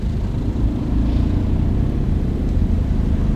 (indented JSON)
{
  "title": "Berlin: Vermessungspunkt Friedelstraße / Maybachufer - Klangvermessung Kreuzkölln ::: 17.12.2010 ::: 17:59",
  "date": "2010-12-17 17:59:00",
  "latitude": "52.49",
  "longitude": "13.43",
  "altitude": "39",
  "timezone": "Europe/Berlin"
}